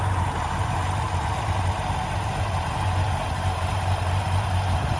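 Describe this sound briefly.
A 40 hp Mercury three-cylinder two-stroke outboard with its cowling off, running steadily on its test run after a new fuel pump was fitted.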